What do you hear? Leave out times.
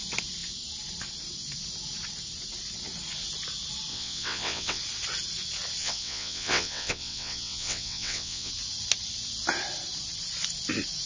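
A steady high insect drone, with scattered short scratches and taps as a dog paws and sniffs at the soil and leaf litter while hunting a mole.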